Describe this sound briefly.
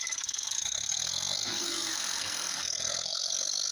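Tractor engine running under load while pulling a heavily loaded trailer, with a rhythmic knocking beat.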